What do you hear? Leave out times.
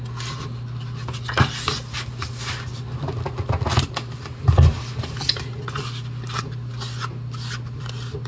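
Paper handling: a block of glue-padded paper notepads being pulled and torn apart by hand. It gives scattered short crackles and taps.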